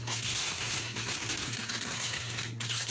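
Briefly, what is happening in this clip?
Aluminium foil crinkling and rustling as hands fold and wrap it around a loaf of meat stuffing, over a steady low hum.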